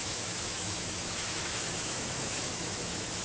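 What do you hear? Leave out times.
Loud, steady machinery noise in a steel fabrication shop: an even hiss over a constant low hum, with no breaks.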